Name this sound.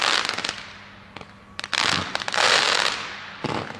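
firework battery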